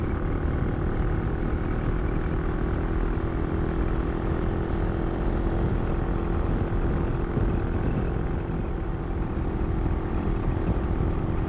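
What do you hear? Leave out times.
AJP PR7's single-cylinder engine running steadily at cruising speed on the open road.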